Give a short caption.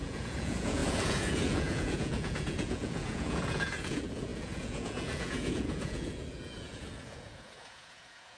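A freight train of aluminum coal hopper cars rolling past close by, its wheels running loudly on the rails.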